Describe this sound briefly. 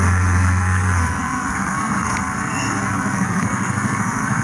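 Vehicle engine running steadily at a constant low pitch while driving over a dirt and gravel track.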